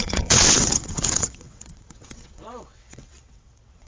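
Loud rustling and knocking, like a microphone or recording device being handled, lasting about a second and a half, then cutting off. A faint voice follows in the background.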